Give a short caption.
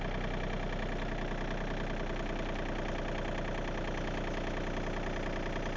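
John Deere 2032R compact tractor's three-cylinder diesel engine running at a steady speed, powering a Land Pride HD25 hydraulic post hole digger whose auger is boring down into loose fill.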